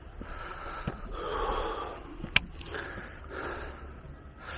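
A man breathing hard and fast, out of breath from climbing a steep hillside; the breaths are faint. One sharp click about halfway through.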